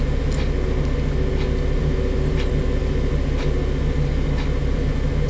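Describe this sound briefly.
Doosan 4.5-ton forklift's engine running steadily, heard from the cab, with a few faint clicks.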